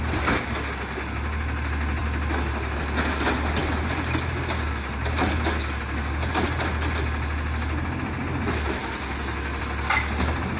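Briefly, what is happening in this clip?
Automated side-loader garbage truck running while its hydraulic arm lifts and tips a wheeled cart, with several clanks and knocks.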